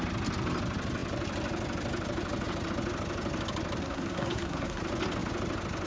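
Farm tractor's diesel engine idling steadily with an even, fast beat, with a few faint clicks in the middle.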